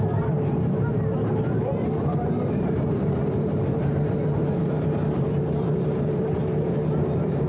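Opel Kadett GSi rally car's engine idling steadily, with voices talking over it.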